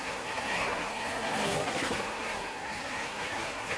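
Two passenger trains crossing at speed on adjacent tracks, heard from one of them: the passing Rajdhani Express's coaches make a loud, steady rush of wheels on rail and moving air.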